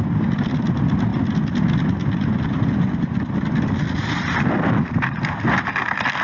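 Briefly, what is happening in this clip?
Light aircraft's propeller engine running steadily in low flight, heard close up from the wing.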